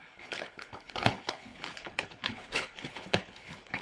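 Cardboard carton being opened by hand, its flaps pulled back and the snack bags inside handled: a run of irregular scrapes, crackles and knocks, the sharpest twice.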